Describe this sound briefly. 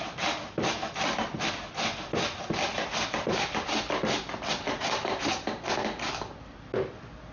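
A potato in a plastic hand guard is pushed back and forth across the blade of a plastic box mandoline slicer.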